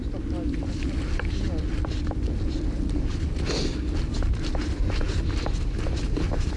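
Footsteps on a wet gravel path covered with fallen leaves, a quick run of crunching steps, with one louder crunch about halfway through.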